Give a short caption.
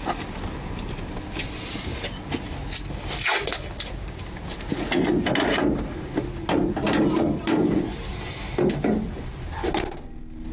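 Low rumble with scattered knocks and clicks from the front end of a 2018 Nissan Leaf, picked up by a lapel mic taped to a member under the bonnet.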